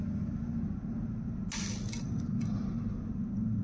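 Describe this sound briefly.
Dishes and cutlery clinking during a meal: a few sharp clinks of a plate and utensils.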